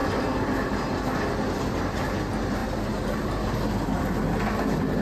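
Steady rumble of wheels rolling over a hard tiled floor, with the constant noise of a large indoor hall behind it, swelling slightly near the end.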